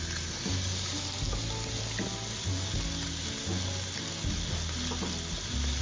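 Bluegill fillets frying in hot butter and oil on a high burner, a steady sizzle with a few faint clicks.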